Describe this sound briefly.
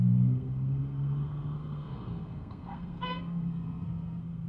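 Road traffic.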